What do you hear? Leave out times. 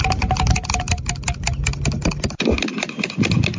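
Wrench tapping rapidly on a copper slip coupling to drive it down the pipe.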